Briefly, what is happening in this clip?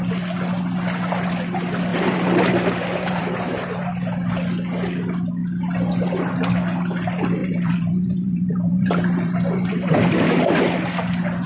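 Small waves lapping and sloshing against shoreline rocks, swelling and fading, over a steady low hum.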